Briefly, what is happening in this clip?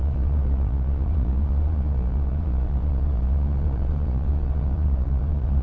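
Shacman X3000 heavy truck under way, heard from inside the cab: a steady low engine drone over road rumble.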